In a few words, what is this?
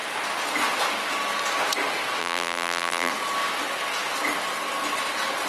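packing machine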